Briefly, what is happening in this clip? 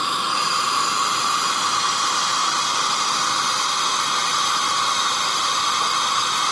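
Air-acetylene torch flame hissing steadily as it heats an aluminum coil tube for soldering with flux and a solid aluminum rod.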